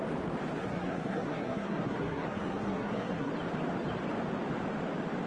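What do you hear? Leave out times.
Steady rushing of river water flowing over rocks.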